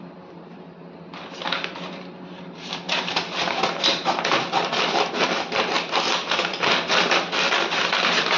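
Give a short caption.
Brown paper mailer bag crinkling and rustling in long irregular bursts as it is handled and cut open with scissors, over a faint steady low hum.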